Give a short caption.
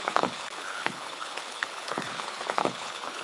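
Steady rain falling.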